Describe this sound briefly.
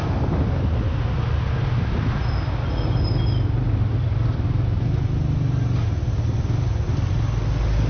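Mountain minibus engines and road noise running steadily.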